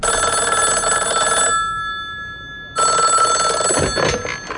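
Black rotary desk telephone's bell ringing twice, each ring about a second and a half long. The second ring is cut off about four seconds in by a sharp clack.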